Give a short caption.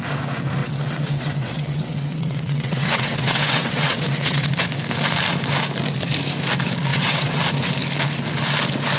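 Hands digging into and crumbling dry grey crushed concrete, gravel and dust: a steady gritty crunching full of small clicks of grit.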